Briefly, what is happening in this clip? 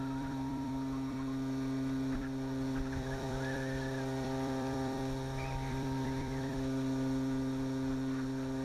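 Parkzone Radian's brushless electric motor and propeller running at a steady pitch, heard from a camera on board the plane, with wind noise underneath.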